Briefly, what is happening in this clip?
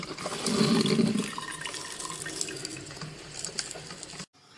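Water gurgling and dripping inside a drip coffee maker.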